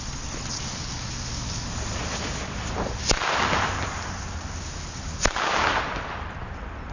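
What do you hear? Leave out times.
Two XP3 black-powder firecrackers with preburners: a short hiss of the burning preburner.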